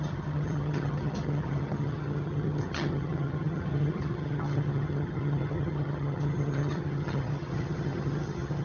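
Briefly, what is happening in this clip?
Inside the car of a Dover traction elevator: a steady low rumble with a faint steady hum while it runs.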